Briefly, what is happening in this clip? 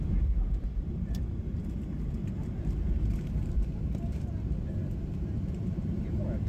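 Steady low rumble inside the cabin of a Boeing 737-700 as it taxis onto the runway, its CFM56-7B turbofan engines at taxi power.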